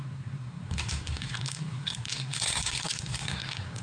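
The crinkly foil wrapper of a Magic: The Gathering draft booster pack being picked up and handled. It gives a run of short crackles and rustles that start about a second in and are loudest shortly before the end.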